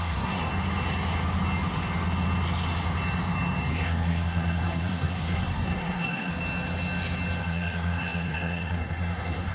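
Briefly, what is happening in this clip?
Coal train rolling past: the steel wheels of the hopper cars squeal and rumble on the rails.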